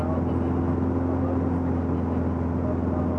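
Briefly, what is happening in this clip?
Light aircraft's engine and propeller droning steadily, heard inside the cabin.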